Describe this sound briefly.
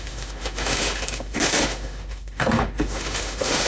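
Blue plastic mailer bag crinkling and rustling as a boxed parcel is pulled out of it.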